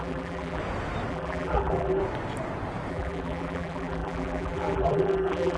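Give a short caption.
Distant city hum, mostly traffic, rising from the streets below, with a dog barking now and then.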